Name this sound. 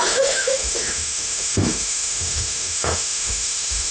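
knock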